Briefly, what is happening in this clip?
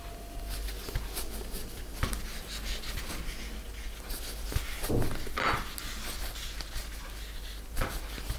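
Crochet hook working thick T-shirt yarn: soft, irregular rubbing and scraping as loops are pulled through the stitches, with occasional light ticks, over a steady low hum.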